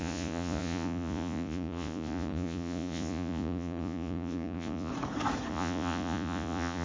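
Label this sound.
paintbrush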